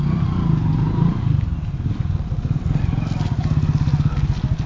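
Parked coach bus's diesel engine idling steadily, a low hum with a fast, even pulse.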